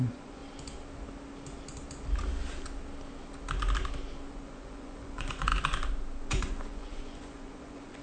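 Typing on a computer keyboard: several short bursts of key clicks, with pauses between them.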